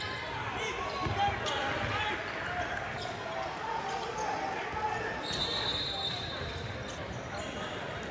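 Echoing basketball gym during a game: a ball bouncing on the hardwood court, with the indistinct voices of players and spectators filling the hall.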